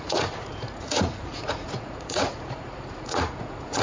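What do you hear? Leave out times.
Kitchen knife chopping green chillies on a plastic cutting board.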